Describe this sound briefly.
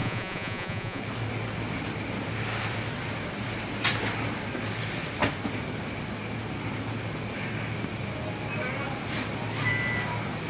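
Crickets chirping in a steady, rapidly pulsing high trill, with a few faint clicks.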